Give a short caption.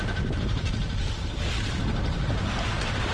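Steady low rumble on board a small sailboat under way, from its engine running with wind buffeting the microphone.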